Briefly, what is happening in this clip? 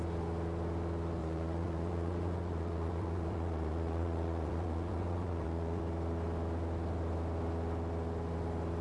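Single-engine light aircraft's engine and propeller droning steadily in cruise, heard from inside the cockpit.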